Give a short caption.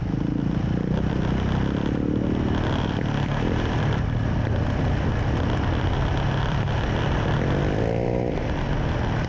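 Yamaha Raptor 700 quad's single-cylinder engine running under way, its note rising and falling with the throttle.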